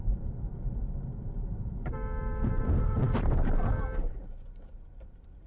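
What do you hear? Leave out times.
A heavy vehicle rumbling loudly.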